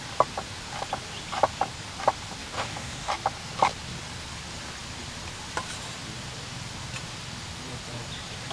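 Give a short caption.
Cleaver chopping chilies on a wooden cutting board.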